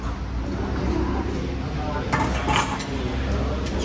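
Kitchen utensils and crockery clinking and clattering at a cooking counter, with the loudest burst of clatter about two and a half seconds in, over a steady low hum.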